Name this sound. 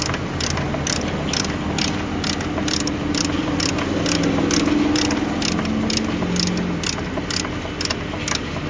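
ratchet wrench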